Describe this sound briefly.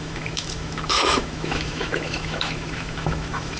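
Close-miked chewing and wet mouth clicks of someone eating cold bean-soup noodles (kongguksu). Five louder slurps of noodles come through.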